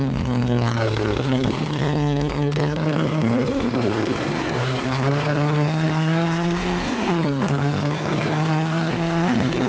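1963 Ford Falcon Sprint race car's V8 engine at racing speed, heard on board and very loud. Its note dips right at the start, climbs slowly for about seven seconds, drops sharply and climbs back, then dips again near the end.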